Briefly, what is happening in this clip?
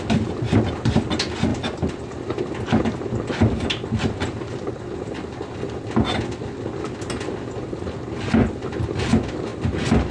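Kitchen knife cutting vegetables on a cutting board.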